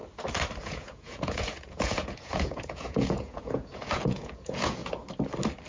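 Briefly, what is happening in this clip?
Plastic CD jewel cases being handled and counted one after another.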